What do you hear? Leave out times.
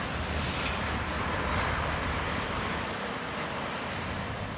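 Road traffic crossing a level crossing: a heavy diesel concrete mixer truck drives over.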